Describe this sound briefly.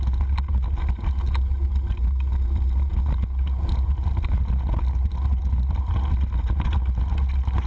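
Mountain bike rolling fast down a dirt trail, heard from a camera on the bike's stem: a steady deep rumble of wind and trail vibration, with scattered clicks and rattles from the bike.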